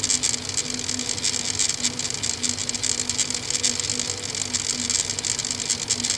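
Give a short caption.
Steady crackling hiss with a low electrical hum underneath, unchanging throughout: the background noise of a live webcam's microphone.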